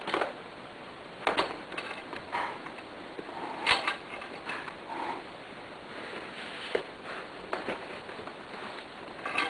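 Knipex Cobra water-pump pliers and copper tube being handled: irregular metallic clicks and clinks, with a few sharper clanks spread through.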